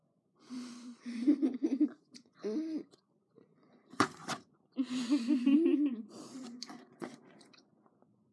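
Two girls making closed-mouth hums and muffled giggles while chewing sweets, in two stretches with one sharp knock about four seconds in.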